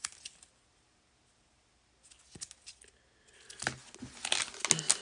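Hard plastic card holder clicking and tapping as gloved hands handle it and set it down, then from about four seconds in a growing run of rustling and crinkling from plastic packaging.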